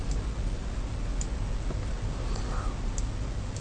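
Computer mouse buttons clicking: about five separate, sparse clicks while nodes are dragged and connected.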